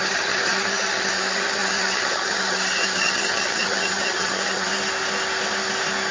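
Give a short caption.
Electric nail drill whirring steadily as its bit files gel off long nails.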